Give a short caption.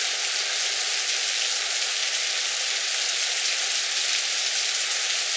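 Heavy rain pouring down onto a flooded street: a loud, steady hiss of downpour that does not let up.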